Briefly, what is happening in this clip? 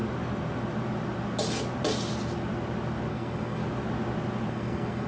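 Spoon scooping and scraping charred corn salad onto a plate.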